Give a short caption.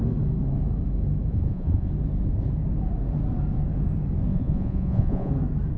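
Tejas Express passenger coach rolling out of a station, heard from aboard: a steady low rumble of the wheels and running gear, with a few faint light clicks.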